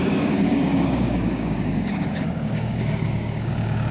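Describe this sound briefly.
HIDROMEK backhoe loader's diesel engine running and revving up and easing off several times as it works.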